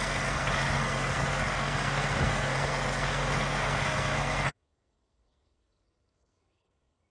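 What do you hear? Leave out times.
Compact tractor's engine running steadily with a constant drone as the tractor works its front loader at a brush pile.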